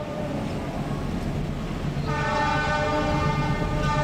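Diesel locomotive's air horn sounding as the train approaches. A fading note at the start is followed by a louder long blast about two seconds in, which breaks briefly and starts again near the end. Under it runs the low rumble of the diesel engine, growing as the train draws closer.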